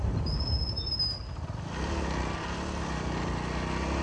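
Honda Passion XPro motorcycle's small single-cylinder engine running while pulling up a steep hill road, its pitch rising and wavering in the second half. A brief high squeal sounds about half a second in and lasts about a second.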